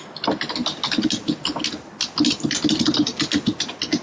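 Computer keyboard typing: a quick run of keystrokes, with a short pause about two seconds in before the typing resumes.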